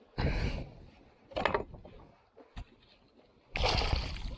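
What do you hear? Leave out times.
Water splashing in short bursts beside a kayak.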